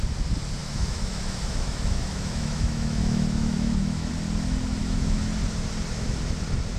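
Surf breaking and washing up a sandy beach, with wind buffeting the microphone in a heavy rumble. A low hum rises in the middle and fades again.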